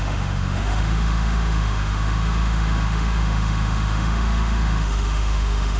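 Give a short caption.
1988 BMW E28's engine cranked and started.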